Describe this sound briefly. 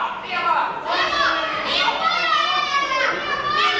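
Ringside voices shouting at the boxers during a bout: several raised, high-pitched voices calling out without pause, overlapping each other.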